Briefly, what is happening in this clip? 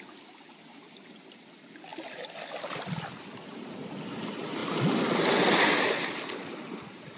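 Small ocean waves breaking and washing up a sandy beach.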